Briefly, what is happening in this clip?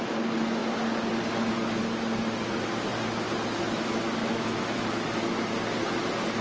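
An R160A subway train standing at the platform with its doors open: its air-conditioning and auxiliary equipment give a steady rush with an even, low hum.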